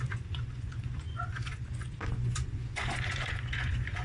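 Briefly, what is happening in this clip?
Paper drink cups being handled and moved on a table: scattered light clicks, taps and rustles over a steady low hum.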